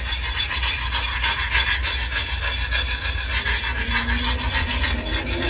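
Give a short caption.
A metal file rasping in quick strokes along the edge of a VG1 steel santoku, taking off the cutting edge to dull the knife.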